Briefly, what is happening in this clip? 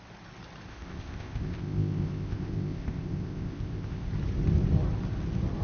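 Thunderstorm.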